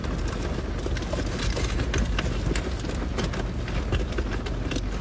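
Low, steady rumble of a car's interior, with faint irregular clicks scattered through it.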